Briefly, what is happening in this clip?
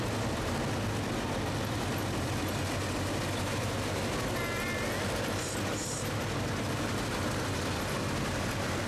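Vintage tractor engine running steadily with a deep, low drone.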